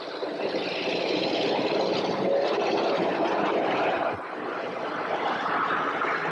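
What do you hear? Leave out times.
A car drives in over dirt ground.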